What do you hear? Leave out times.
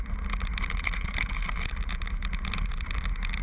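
Steady rumble and rush from a mountain bike riding down a stony gravel track: tyres on loose rock and wind on the bike-mounted camera's microphone, with a few faint rattling ticks.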